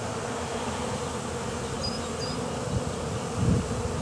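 Honeybee swarm buzzing steadily as bees still fly around the hanging swarm cluster, a sign the swarm has not yet fully settled. A brief low bump comes about three and a half seconds in.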